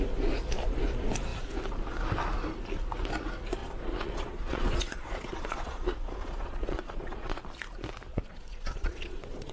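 Close-miked crunching and chewing of shaved ice coated in matcha powder, with many sharp crackles as the ice breaks between the teeth. A metal spoon scrapes and scoops through the ice in a plastic bowl.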